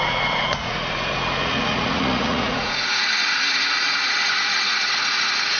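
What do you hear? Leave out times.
Evolution metal-cutting circular saw cutting through steel plate.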